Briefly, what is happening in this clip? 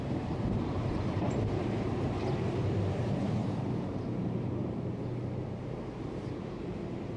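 Steady rumble of city street traffic below an upper-floor window.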